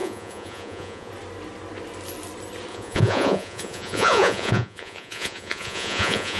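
A backpack being packed by hand: rustling and handling noise with light metallic jingling, and two dull thumps about three and four and a half seconds in as things are put into the bag.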